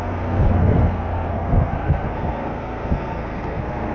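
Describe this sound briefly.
Motorcycle engine running steadily while riding, under a rush of wind noise.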